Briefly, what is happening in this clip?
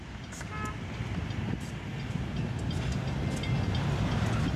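Loaded coal train hauled by Union Pacific GE AC4400CW and EMD SD70ACe diesel locomotives rolling past: a steady low rumble of engines and wheels on rail, with scattered clicks.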